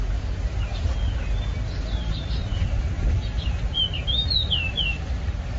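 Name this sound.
bird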